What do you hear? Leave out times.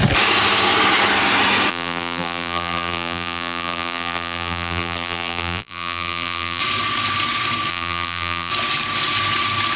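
Cement mixer running, its drum turning a batch of cement, sand and pea shingle, a steady hiss with a constant high whine.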